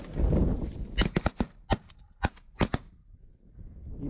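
A volley of about eight shotgun shots from more than one hunter, fired in quick succession over under two seconds, starting just over a second in.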